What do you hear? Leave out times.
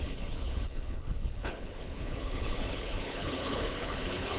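Heritage passenger carriages running behind steam locomotive 6029, heard from a carriage.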